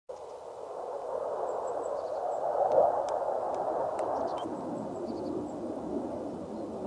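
Fighter jet passing overhead out of sight: a steady distant rumbling rush that swells to its loudest about two and a half seconds in, then holds.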